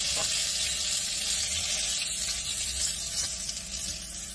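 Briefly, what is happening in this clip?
Breaded chicken wings sizzling steadily as they deep-fry in hot oil in a pan.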